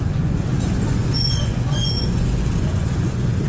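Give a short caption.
Motorcycle engine and city traffic while riding at low speed: a steady low rumble of engines and road noise.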